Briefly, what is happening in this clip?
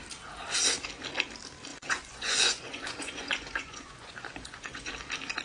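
Close-miked eating of spicy noodles.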